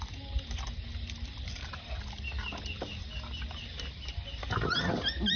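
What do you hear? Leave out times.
Animal calls: a run of faint high chirps.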